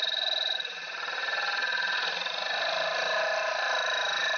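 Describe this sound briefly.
Corded electric drill running steadily as it bores a hole through the glass panel of an aquarium, the bit cooled with poured water.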